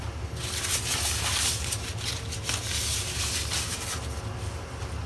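Steady low hum with rustling and scraping handling noises starting about half a second in.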